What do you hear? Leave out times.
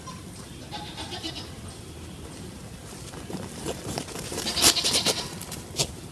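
Nigerian dwarf goat kids bleating faintly, a few short calls.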